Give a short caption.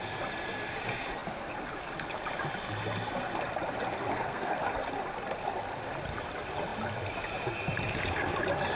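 Muffled underwater sound of scuba breathing.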